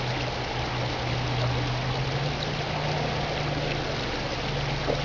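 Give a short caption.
Steady rush of running stream water, played backwards.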